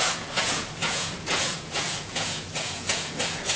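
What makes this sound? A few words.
paintbrush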